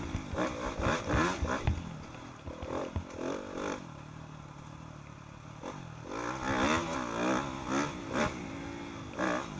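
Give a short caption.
Dirt bike engine ridden hard on a dirt track, its pitch climbing again and again as it is revved through the gears and dropping off between, with a couple of quieter off-throttle spells. Scattered clattering knocks from the bike over the bumps.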